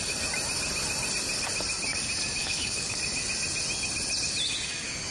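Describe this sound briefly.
Dawn chorus of tropical rainforest insects.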